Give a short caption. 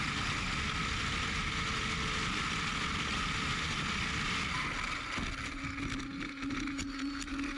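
Onboard sound of an HSP XSTR Pro electric RC car, running on a 3-cell LiPo, driving over grass: a steady high-pitched whine from the electric motor and drivetrain over a rush of wind and grass noise.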